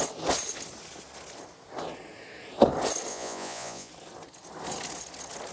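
Irregular clatter and rustling of small loose debris, with several sharp clicks and one louder hit about two and a half seconds in.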